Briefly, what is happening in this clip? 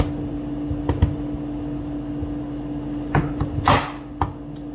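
Chef's knife cutting through a block of cheese and knocking down onto a wooden cutting board: a scattering of sharp taps.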